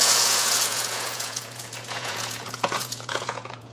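Whole coffee beans poured from a bag into a clear plastic espresso-grinder bean hopper: a dense clatter of beans on plastic that thins out and fades over the first couple of seconds. It ends in a few scattered clicks.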